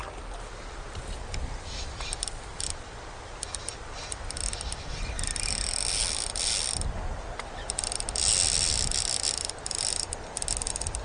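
Baitcasting reel working as a hooked smallmouth bass is fought: gear and drag clicking, with two longer high hissing stretches in the second half, over a steady low wind rumble on the microphone.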